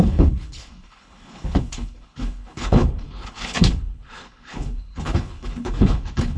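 Wooden boards knocking and clattering against each other as they are handled and stacked: a string of about a dozen sharp, irregular knocks.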